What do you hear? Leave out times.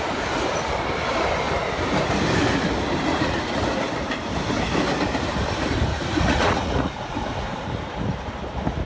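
Long freight train of car-carrier and empty flat wagons rolling past close by, the wheels clattering over rail joints in a continuous clickety-clack.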